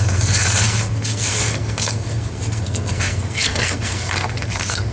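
Paper and cardstock pages of a wire-bound junk journal rustling softly as a tucked-in card is lifted and a page is turned, with a steady low hum underneath.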